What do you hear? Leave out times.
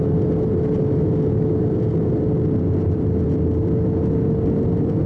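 Steady cabin noise inside an Airbus A321 in flight: the engines and rushing air make a constant loud roar, with a steady humming tone on top.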